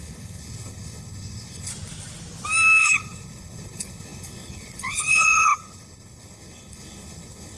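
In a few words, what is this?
macaque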